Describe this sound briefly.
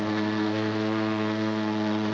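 Lexus LFA's V10 revving while standing still.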